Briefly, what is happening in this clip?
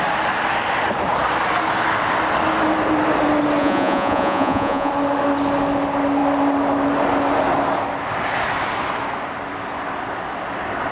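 Motorway traffic going by: continuous tyre noise and the diesel engines of lorries and cars, with engine hums that drop in pitch as vehicles pass.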